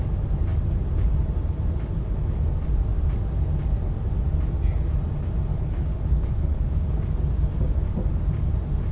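A steady low rumble of background room noise, with faint light ticks every half second or so.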